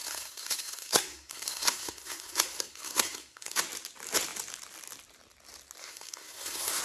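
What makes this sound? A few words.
plastic bag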